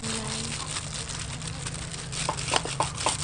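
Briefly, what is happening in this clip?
Spoons scraping on a metal bowl and pushing minced pork into hollowed bitter melon pieces, with soft voices.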